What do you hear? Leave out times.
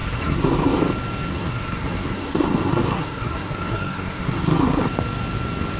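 Domestic tabby cat purring softly.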